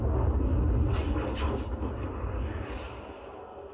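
DTS-HD Master Audio surround demo soundtrack: a deep rumble with a few whooshing sweeps about a second in, dying away toward the end.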